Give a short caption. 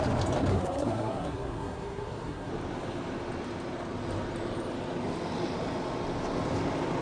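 Diesel engine of a rigid tipper lorry running steadily at low speed, heard from inside the cab.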